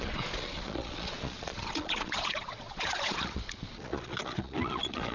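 Bass boat on the water: a steady low rumble of water and wind against the hull, with scattered knocks and clicks from handling on the deck.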